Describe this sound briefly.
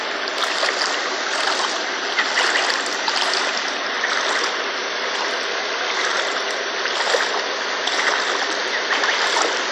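Muddy floodwater rushing across a road.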